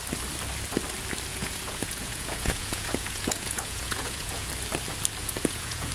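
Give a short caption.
Steady rain falling, with many scattered individual drop impacts and drips heard over an even hiss.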